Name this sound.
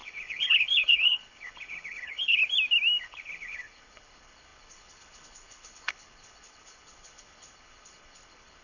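peppershrike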